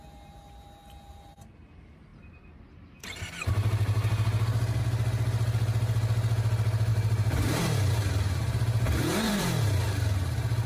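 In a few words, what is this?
motorcycle engine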